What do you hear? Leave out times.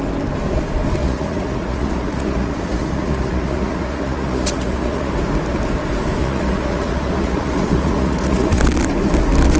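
Steady rumble of a road bicycle's tyres and frame rolling over pavement.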